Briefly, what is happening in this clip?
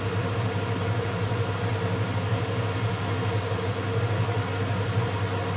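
Steady, even hum of a kitchen fan running, with a few faint clinks of a fork against a stainless steel bowl.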